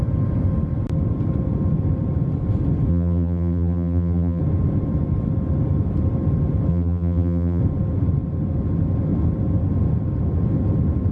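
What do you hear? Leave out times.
Airbus A321 cabin noise in flight: a steady, loud drone of jet engines and airflow, with an even mid-pitched hum running through it.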